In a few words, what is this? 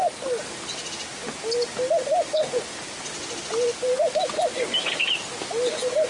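dove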